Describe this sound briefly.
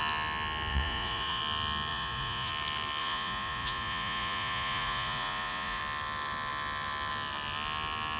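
Cordless electric pet hair clipper running steadily against a cat's chin fur, shaving away the black flakes of feline acne; its hum dips briefly in pitch a few times.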